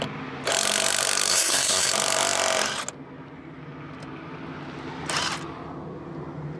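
Cordless 1/2-inch brushless impact wrench hammering for about two seconds as it breaks loose a car's wheel nut, then a short second burst from the wrench about four and a half seconds in.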